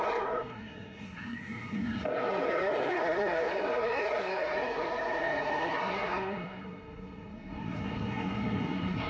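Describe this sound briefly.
Air horn of a Norfolk Southern freight locomotive sounding the grade-crossing signal.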